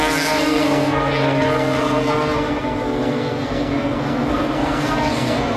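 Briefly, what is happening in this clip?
A pack of historic Jaguar racing cars passes at speed, several engines running hard and overlapping.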